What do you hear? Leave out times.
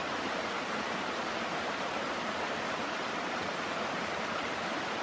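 Steady rush of water in a fast-flowing stream.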